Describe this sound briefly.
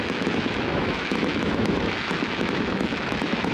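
Fireworks display: aerial shells bursting overhead in a dense, continuous crackling and banging that never lets up.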